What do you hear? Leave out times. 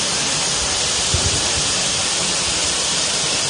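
Water of a small rocky waterfall rushing and splashing down over boulders in a steady rush.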